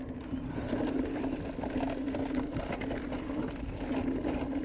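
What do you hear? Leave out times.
Electric mountain bike riding a rough dirt trail: the steady hum of its drive motor runs under a constant rumble of tyres on dirt and rattling of the bike over the bumps.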